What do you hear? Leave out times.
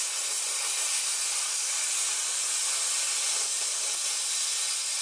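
Eastwood VersaCut plasma cutter, cranked to full power, hissing steadily as its torch cuts through a thick steel I-beam.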